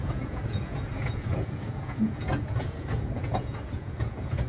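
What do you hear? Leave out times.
Amusement-park toy train running along its track, heard from inside an open carriage: a steady low rumble with irregular clacks and rattles from the wheels and the car.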